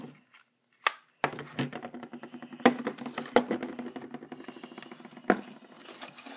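Plastic clicks and knocks of mobile phones being handled on a wooden table, with slide-out keyboards snapping open and phones set down. From about one and a half seconds in, a steady low hum runs under the clicks.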